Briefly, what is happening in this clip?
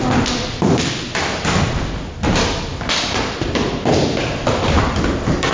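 Sparring strikes.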